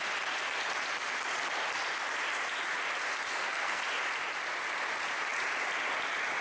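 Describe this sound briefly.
Audience applauding steadily, a sustained round of clapping at the close of a lecture.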